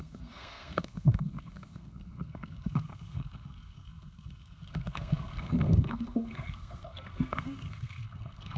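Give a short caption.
Muffled underwater sound in a swimming pool, picked up by a submerged camera: a low rumble with scattered clicks and knocks from movement in the water.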